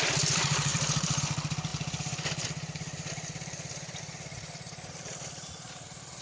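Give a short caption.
A motor vehicle passing by.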